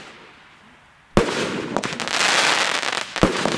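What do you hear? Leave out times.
Pyromould Black Wolf 16-shot firework battery firing.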